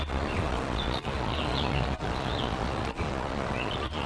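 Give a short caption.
Steady outdoor wetland background noise with scattered faint, high small-bird chirps throughout.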